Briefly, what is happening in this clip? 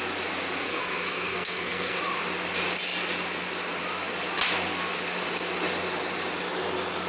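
Chili paneer sizzling in a stainless steel pan while a metal slotted spoon stirs it, clinking and scraping against the pan at irregular intervals.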